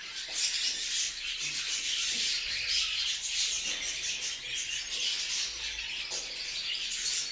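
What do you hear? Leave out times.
A room full of caged budgerigars chattering and chirping continuously, many birds calling over one another, with a few light clicks mixed in.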